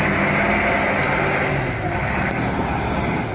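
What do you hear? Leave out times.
Ural-4320 6x6 logging truck's diesel engine working hard under a full load of logs in deep mud. The engine pitch climbs, holds.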